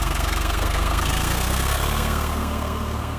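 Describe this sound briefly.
Swaraj 744 FE tractor's three-cylinder diesel engine revving up under heavy load as it pulls itself out of deep mud.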